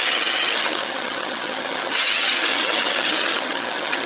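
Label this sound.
ratchet wrench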